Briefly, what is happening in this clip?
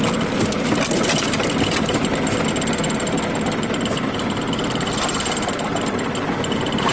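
Fishing boat's engine and deck machinery running steadily, with a faint high-pitched whine and scattered knocks and clatters.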